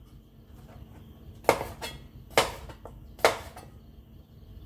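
Kitchen knife chopping through a red bell pepper onto a plastic cutting board: three sharp knocks a bit under a second apart, starting about one and a half seconds in.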